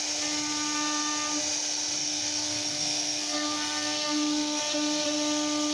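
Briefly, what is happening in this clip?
CNC router spindle running steadily as its bit carves relief into a wooden panel: a constant whine with a hiss of cutting wood, its upper tones fading in and out as the cut goes on.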